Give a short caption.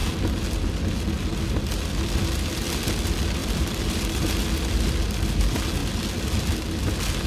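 Heavy rain beating on a car's windshield and roof, heard from inside the moving car, over a steady low rumble of tyres on the wet road.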